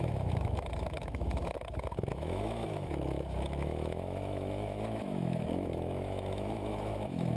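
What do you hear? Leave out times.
Supermoto motorcycle engine heard close up on the bike at speed, climbing in pitch through the gears and falling back again and again as it accelerates and slows around the track.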